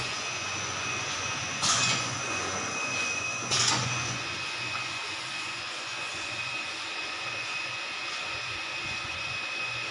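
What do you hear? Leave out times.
Flatbed screen printing machine running.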